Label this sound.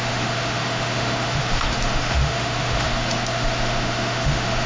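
clicks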